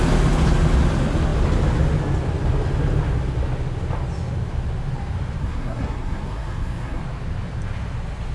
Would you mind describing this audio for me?
Soundscapes > Urban
Ambiência. Cidade, próximo ao Mirante, português, carros e motos, pessoas passando perto e conversando, pássaros, porta e alarme de carro, latidos de cachorro. Gravado no Porto do Padre, Novo Airão, Amazonas, Amazônia, Brasil. Gravação parte da Sonoteca Uirapuru. Em stereo, gravado com Zoom H6. // Sonoteca Uirapuru Ao utilizar o arquivo, fazer referência à Sonoteca Uirapuru Autora: Beatriz Filizola Ano: 2025 Apoio: UFF, CNPq. -- Ambience. Town, portuguese, car alarm and door being shut, motorcycles, people pass by, dog bark, close dialogue. Recorded at Porto do Padre, Novo Airão, Amazonas, Amazônia, Brazil. This recording is part of Sonoteca Uirapuru. Stereo, recorded with the Zoom H6. // Sonoteca Uirapuru When using this file, make sure to reference Sonoteca Uirapuru Author: Beatriz Filizola Year: 2025 This project is supported by UFF and CNPq.